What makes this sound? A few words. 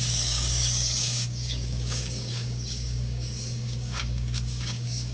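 aerosol spray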